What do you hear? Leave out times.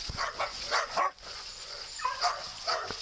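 Several dogs barking at play, short barks coming in quick, irregular runs, over a steady high hiss.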